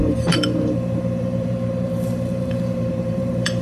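Metal spoon clinking against a glass bowl twice, once about half a second in and once near the end, over a steady low hum.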